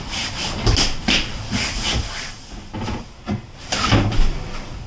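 A cloth rubbing over wooden kitchen cabinet doors, with a few soft knocks as the doors shift against their frames, the loudest about a second in and just after four seconds in.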